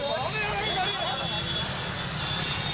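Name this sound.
voices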